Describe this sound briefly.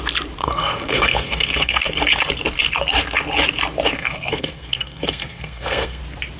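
Close-miked eating of thick wheat noodles in black bean sauce: constant wet chewing and lip-smacking, with several short, loud slurps of noodles.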